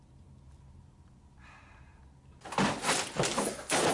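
Loud crashing and banging: a quick run of heavy knocks and clatter starting about two-thirds of the way in and lasting over a second.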